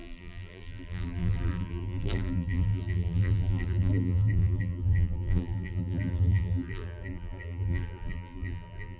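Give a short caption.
Car cabin noise while driving: steady engine and road rumble with a few knocks.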